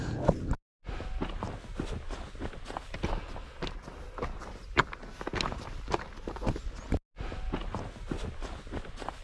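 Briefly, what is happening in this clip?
Footsteps of a hiker walking down a mountain path, a steady run of step impacts, broken by brief silent gaps where short clips are cut together.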